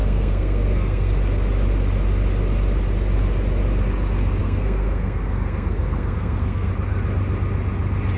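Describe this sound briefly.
Mercedes-Benz OH1521 bus's turbocharged, intercooled diesel engine idling with a steady, deep hum.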